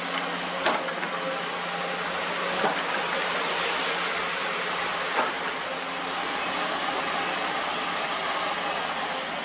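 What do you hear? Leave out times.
Hydraulic excavators' diesel engines running with a steady drone.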